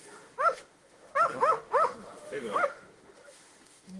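A dog barking about five times in quick succession, short sharp barks in the first three seconds.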